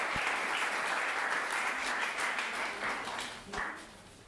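Audience applause, dense clapping that fades away about three to four seconds in.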